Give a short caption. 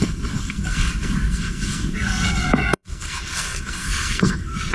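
Poultry calling in the yard.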